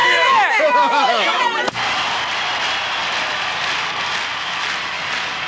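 Several people's voices talking over one another, cut off abruptly about one and a half seconds in by a steady hiss-like noise.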